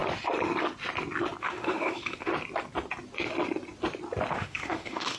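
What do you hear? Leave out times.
Close-miked eating of raw shrimp: wet chewing, smacking and biting sounds in a dense, irregular run.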